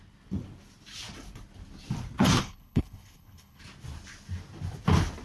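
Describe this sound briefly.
Cardboard bicycle box being pulled open by hand: a series of sharp scrapes and knocks of the cardboard flaps.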